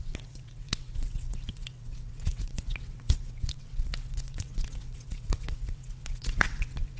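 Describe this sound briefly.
A soft green squishy toy squeezed and kneaded in the hands right at the microphone: irregular sticky, wet clicks and squelches.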